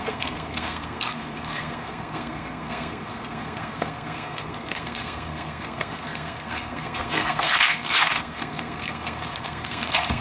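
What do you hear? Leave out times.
Clear plastic bags crinkling and rustling as they are handled and opened, with scattered clicks and a few sharp knocks.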